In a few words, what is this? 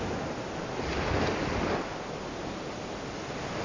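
ocean waves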